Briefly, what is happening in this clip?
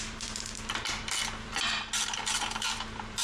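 Hand ratchet on a 5 mm Allen bit, clicking in quick runs as bolts are unscrewed.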